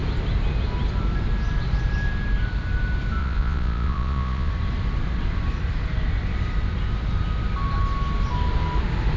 員林公園, Yuanlin City - in the Park
in the Park, Traffic sound, The helicopter flew through, sound of birds